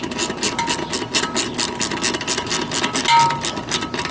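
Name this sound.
recoil starter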